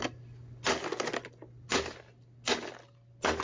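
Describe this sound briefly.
Bissell Zing canister vacuum being smashed.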